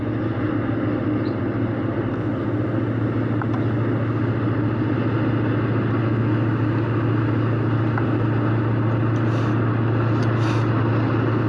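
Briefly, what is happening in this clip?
Diesel locomotive engine running under power with a steady low drone as it hauls a freight train, growing steadily louder as it approaches.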